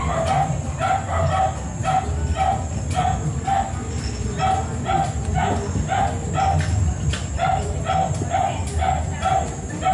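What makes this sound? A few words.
dog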